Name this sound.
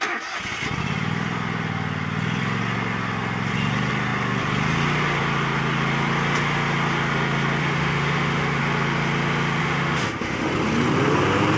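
lawn mower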